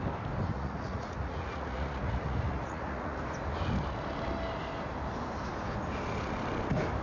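Steady street traffic noise, a continuous roar of road vehicles.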